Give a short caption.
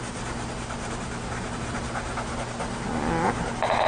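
Graphite-pencil sound drawing: a simple oscillator circuit whose connection is completed by a drawn graphite line between two copper strips. Faint scratching of pencil on paper first.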